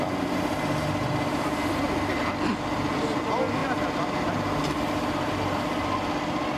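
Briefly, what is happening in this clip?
Energy Storm-type amusement ride running empty.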